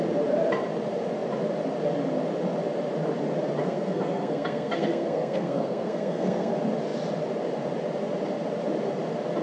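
Steady background noise with a few faint, light metal clicks as a camshaft is twisted slowly into the engine block through its cam bearings.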